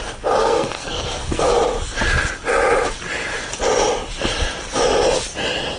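A hiker's heavy, rhythmic breathing from the exertion of climbing a steep rocky trail. A strong exhale comes about once a second, with softer breaths between them. Faint footfalls thump underneath.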